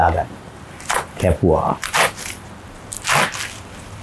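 A bunch of fresh green leaves crunching and rustling as they are pressed and gathered on a wooden chopping board, in a few short separate crunches, the last and loudest near the end.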